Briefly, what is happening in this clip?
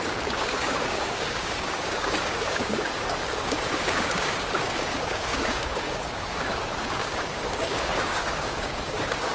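Small waves of a calm sea washing onto a sandy beach: a steady, soft hiss of surf with slight swells.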